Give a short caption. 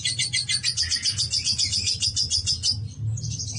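Lovebirds ngekek: a long, rapid, unbroken high-pitched chattering trill.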